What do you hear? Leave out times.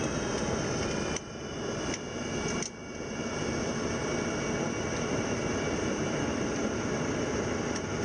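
Cockpit noise of an Antonov An-124 Ruslan rolling down the runway after landing: a loud, steady rumble from its four Progress D-18T turbofans, wheels and airflow.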